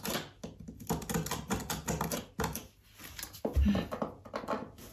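Metal screwdriver scraping and prying at a nailed-down board on a floor crusted with tile adhesive: a quick, irregular run of clicks and scrapes, with one heavier knock a little under four seconds in.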